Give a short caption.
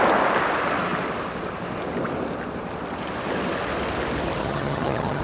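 Sea water splashing and wind rushing, as heard out on open water from a small boat.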